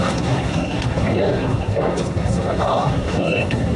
London Borough of Camden, Greater London, Vereinigtes Königreich - King's Cross St. Pancras tube station, Western ticket hall - Automatic barriers
King's Cross St. Pancras tube station, Western ticket hall - Automatic barriers. People checking in: signals, chatter, steps, mechanical sounds from card readers and barriers.
[Hi-MD-recorder Sony MZ-NH900 with external microphone Beyerdynamic MCE 82]